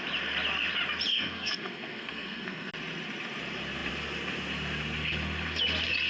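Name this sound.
birds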